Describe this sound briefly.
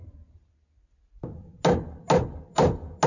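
Hammering on timber: sharp knocks in quick runs of three or four with short pauses between, as the wooden door-frame rails are knocked into place between the posts.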